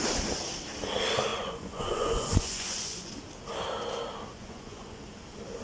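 A person breathing close to the microphone: three short, soft breaths a second or two apart, faint over a light hiss.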